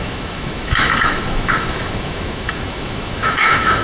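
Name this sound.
airsoft gun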